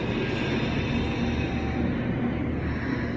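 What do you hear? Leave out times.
Ujjayi pranayama breathing: slow, drawn-out breaths in and out through the nose with the throat muscles constricted, making a steady hushing, airy sound like fogging up a mirror with the mouth closed.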